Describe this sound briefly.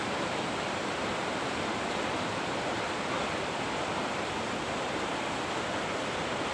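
Heavy rain falling hard in a steady, unbroken downpour.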